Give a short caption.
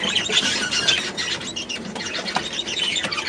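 Small aviary birds chirping and calling over one another, with wings flapping now and then.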